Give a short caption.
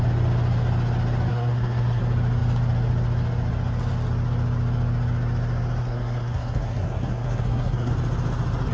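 A steady mechanical hum, a motor running continuously at constant speed with a low tone.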